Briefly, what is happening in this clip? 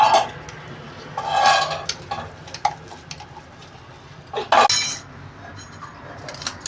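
Vegetables being grated on a stainless steel box grater over a steel bowl.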